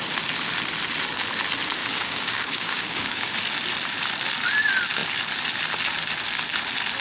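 Splash-pad fountain jets spraying up from the pavement and water spattering onto wet concrete: a steady hiss.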